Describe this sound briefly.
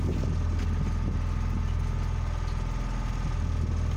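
Fishing boat's engine running steadily, a constant low hum.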